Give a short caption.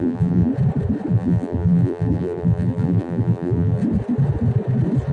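Jet airliner cabin noise in cruise: the steady, loud low rumble of the engines and airflow heard from inside the cabin, with an uneven, churning low end.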